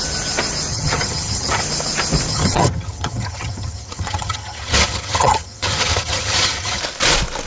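Insects shrilling in a steady, pulsing high chorus that cuts off abruptly a little over two seconds in. A sharp thump follows, then scattered knocks and rustles as a black plastic bag and its contents are handled on a van seat.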